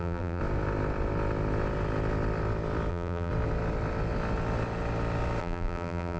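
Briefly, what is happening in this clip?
Honda Pop 110i's small single-cylinder four-stroke engine running under way.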